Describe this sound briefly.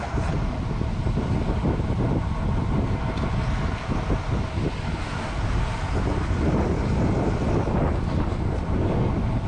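Radio-controlled Tamiya King Hauler truck driving over dirt with a loaded trailer, its motor and drivetrain running with a steady whir.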